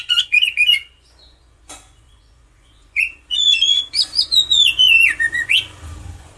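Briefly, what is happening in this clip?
Oriental magpie-robin of the Javan race (kacer jawa) singing.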